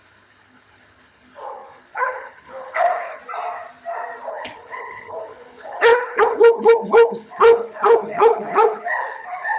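A dog whining and yipping, then a quick run of about ten loud barks, roughly three a second, before settling back into softer whines.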